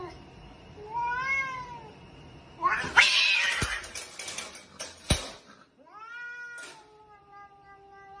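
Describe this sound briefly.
Domestic cats meowing and yowling.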